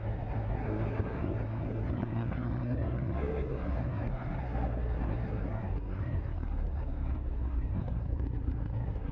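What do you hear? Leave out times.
BMW R1200GS Adventure's boxer-twin engine running at low trail speed.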